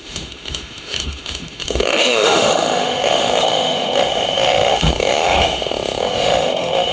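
Honda XR250R single-cylinder four-stroke dirt-bike engine firing up about two seconds in, then running with the revs rising and falling.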